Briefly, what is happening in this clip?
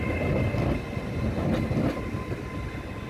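Class 805 unit 805002 passing and moving away.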